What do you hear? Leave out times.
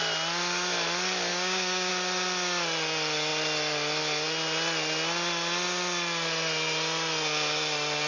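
Echo Timber Wolf two-stroke chainsaw running at high revs while cutting through a large maple burl.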